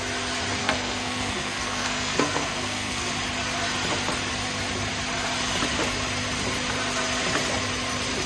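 Automatic plastic vial filling and capping machine running: a steady mechanical hum and hiss, with a few sharp clicks now and then.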